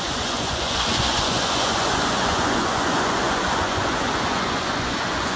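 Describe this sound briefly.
Sea surf breaking and washing up a sandy beach, a steady rushing wash, with wind buffeting the microphone.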